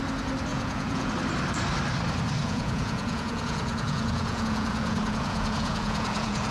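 Ashok Leyland dump truck's diesel engine idling with a steady low rumble.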